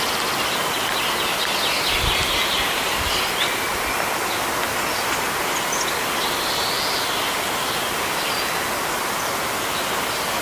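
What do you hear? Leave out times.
Outdoor countryside ambience: a steady background hiss with small birds chirping now and then in short runs of quick high notes.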